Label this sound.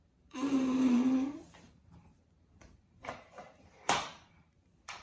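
baby voice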